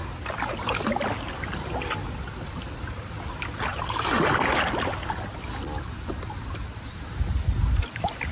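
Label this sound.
kayak paddle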